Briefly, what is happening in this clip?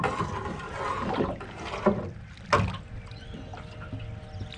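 Alvey sidecast fishing reel being wound in against a hooked fish, with mechanical clattering and rattling.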